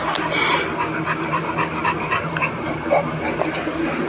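Dog chewing on a bone: a string of short clicks and scrapes, with one sharp click about a third of a second in.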